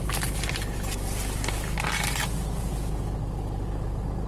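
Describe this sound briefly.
Jeep Liberty CRD's 2.8-litre four-cylinder turbodiesel idling steadily, heard from inside the cab.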